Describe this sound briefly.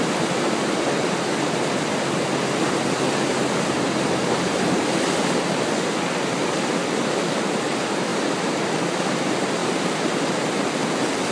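Steady rush of whitewater from a standing river wave breaking over a drop.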